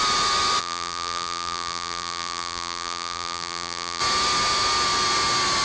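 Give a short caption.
FPV racing quadcopter's brushless motors and propellers whining steadily in fast cruise, over a constant hiss.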